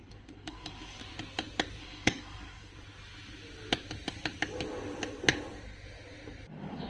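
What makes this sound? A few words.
clicks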